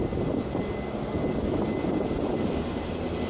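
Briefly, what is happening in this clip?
Taiwan Railways General Electric E42C electric locomotive hauling a passenger train closely past: a rumble with a pitched hum that climbs as the locomotive goes by.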